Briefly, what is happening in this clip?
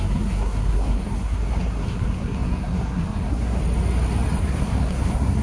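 Engine and tyre-on-road noise of a moving vehicle heard from inside its cabin: a steady low rumble.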